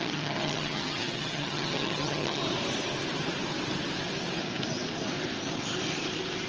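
Steady outdoor background noise: a constant hiss over a low hum, like distant road traffic, with no distinct sounds standing out.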